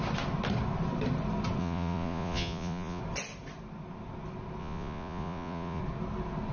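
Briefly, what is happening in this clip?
Steady mechanical hum with a few held tones, with scattered clicks and knocks.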